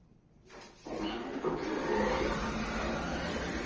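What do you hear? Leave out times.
Otis elevator's doors sliding open at the landing.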